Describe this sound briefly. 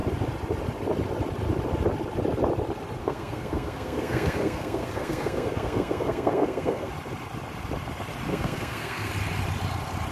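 Motorbike engine running steadily while riding.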